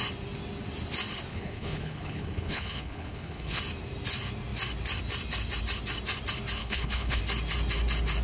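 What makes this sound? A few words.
air conditioner compressor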